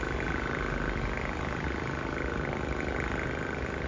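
Cat purring steadily, held close to the phone's microphone.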